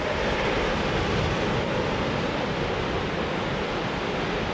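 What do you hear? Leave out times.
Steady rushing of ocean surf mixed with wind on the microphone.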